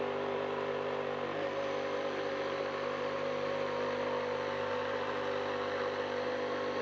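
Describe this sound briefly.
DeWalt DCS334 20V XR brushless cordless jigsaw running at a steady speed, its blade cutting through a thick wooden board. The motor's tone stays even throughout.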